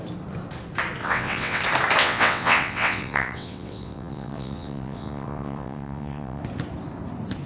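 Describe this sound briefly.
Basketball bouncing on an outdoor court with short sneaker squeaks, as players run and dribble in a pickup game.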